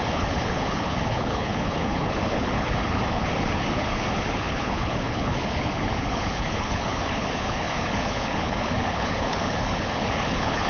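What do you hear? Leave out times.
Heavy ocean surf breaking and churning against rocks.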